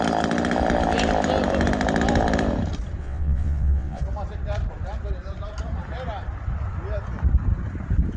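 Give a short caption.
Chainsaw up in the tree running at low speed.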